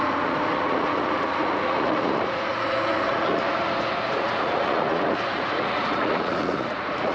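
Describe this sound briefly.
Sur-Ron X electric dirt bike riding on a wet road: the electric motor's whine climbs slowly in pitch as the bike gathers speed.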